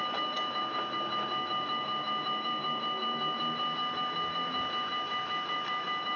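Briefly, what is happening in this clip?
Dutch level-crossing warning bells ringing in a fast, even, steady rhythm while the crossing is closed to road traffic.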